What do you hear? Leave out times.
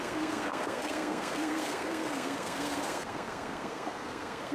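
Shallow stream running over rocks, overlaid by a series of about ten short, low hooting calls, some in quick runs.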